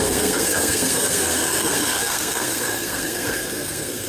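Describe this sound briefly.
G scale garden-railway train running along the track, its motor and wheel noise fading away as the train slows to a stop, leaving a faint steady hum and a few small clicks.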